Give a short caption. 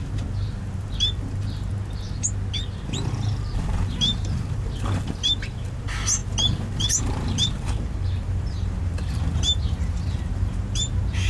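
Small aviary finches giving short, high chirping calls, repeated irregularly throughout, with occasional wing flutters. A steady low rumble runs underneath.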